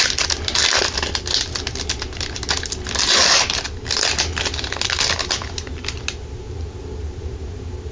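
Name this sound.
card pack wrapper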